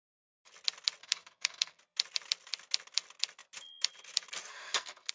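Typewriter keys clacking in a quick, uneven run that starts about half a second in, with a brief high ding a little past the middle.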